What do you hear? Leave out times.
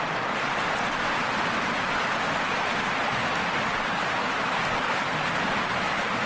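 Mountain river in winter flowing: a steady, even rush of running water with no breaks or changes.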